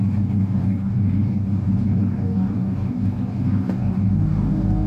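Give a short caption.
A GM 5.3-litre V8, swapped into a four-door Cutlass, idling steadily.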